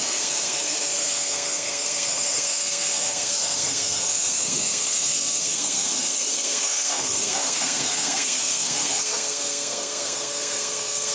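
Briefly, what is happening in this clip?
Kärcher 140-bar electric pressure washer running, its motor and pump giving a steady whine under the hiss of the high-pressure water jet spraying against a car's bodywork.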